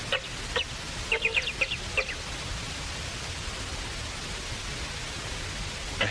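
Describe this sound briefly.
A steady hiss of static-like noise.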